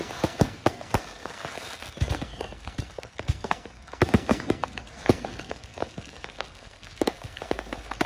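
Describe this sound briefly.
Consumer fireworks and firecrackers going off all around: a dense, irregular run of sharp bangs and crackling pops, some much louder than others.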